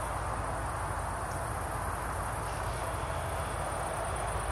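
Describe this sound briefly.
Insects, crickets or bush crickets, chirring in a high, steady, finely pulsing chorus throughout. It sits over a continuous rush of outdoor background noise with a low wind rumble.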